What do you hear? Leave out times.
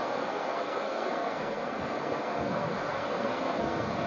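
Steady, even rushing background noise, like a fan or air handling, with no distinct knocks or calls standing out.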